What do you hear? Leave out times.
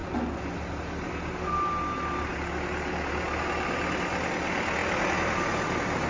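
Dynapac single-drum road roller's diesel engine running steadily as the machine reverses, heard muffled through a car windshield.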